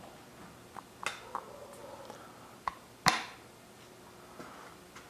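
Scattered light clicks and clinks of RockShox fork lower legs and small bottom-bolt parts being handled, with one sharper knock about three seconds in.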